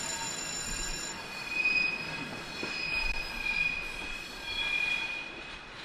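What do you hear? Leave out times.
A train moving through the station tracks: rumbling and clattering over the rails.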